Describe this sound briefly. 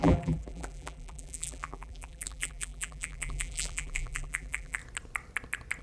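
Close-miked wet, sticky mouth and lip sounds from glossy lips.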